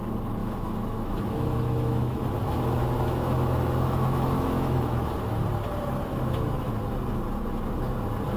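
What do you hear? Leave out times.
Iveco Urbanway 12 city bus's engine running under way, its pitch rising and falling as the bus pulls.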